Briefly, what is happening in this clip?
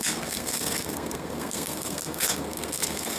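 Clear plastic wrapping crinkling and crackling as it is cut with a knife and pulled apart by hand, with many crackles.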